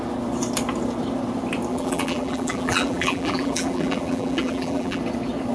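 A person chewing a bite of pickle wedge with dentures: faint, scattered crunches and wet clicks, loudest about two and a half seconds in.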